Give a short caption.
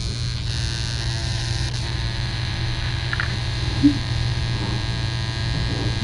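Steady electrical hum from a room appliance.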